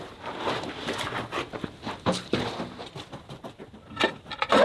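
Shuffling footsteps and scuffs as a log is turned and shifted by hand on a portable sawmill's bed, with a couple of sharp knocks about four and a half seconds in.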